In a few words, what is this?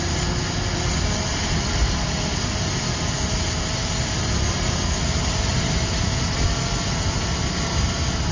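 drone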